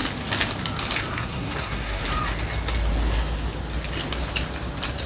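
Foil potato chip packets crinkling as hands dig chips out of them, with chips crunched while eating: short, irregular rustles and crackles.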